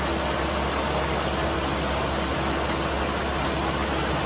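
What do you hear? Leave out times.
Kubota MX5200 tractor's diesel engine running steadily under load while it pulls and powers a New Holland haybine cutting standing hay.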